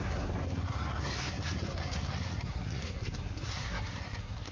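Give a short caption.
Thin plastic bag crinkling and rustling as cut fish pieces are dropped into it and the bag is lifted and knotted.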